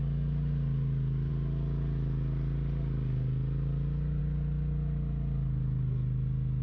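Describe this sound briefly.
Side-by-side UTV engine pulling hard under load as the machine climbs a steep slickrock face, its pitch rising and falling with the throttle.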